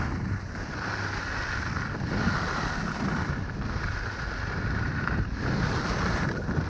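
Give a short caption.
Skis sliding and scraping over groomed snow on a descent, mixed with wind buffeting the microphone.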